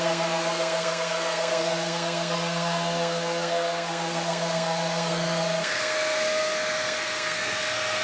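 Electric sanders running steadily with a dust extractor drawing through their hoses, a constant whine over rushing air. The pitch changes abruptly about five and a half seconds in, where a different tool takes over.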